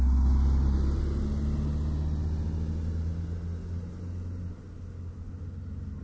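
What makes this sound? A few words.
car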